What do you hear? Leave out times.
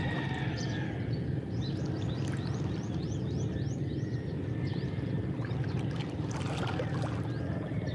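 Small sea waves lapping and washing over rounded shore stones, with a few brief surges of splashing over a steady low rumble.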